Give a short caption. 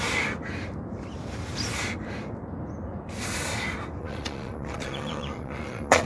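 A man's hard breathing during push-ups.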